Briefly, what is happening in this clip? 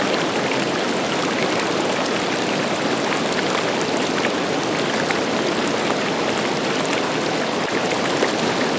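Steady, gentle rushing of a partly frozen stream flowing between ice and snowbanks.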